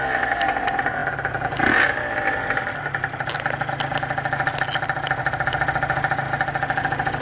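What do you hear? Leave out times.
Yamaha TZR 50 two-stroke engine, bored out to 75cc. The bike rides around with its engine note rising and falling.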